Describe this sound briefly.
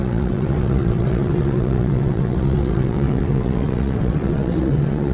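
A steady, low mechanical hum, like a running motor, with a couple of held tones over a noisy background.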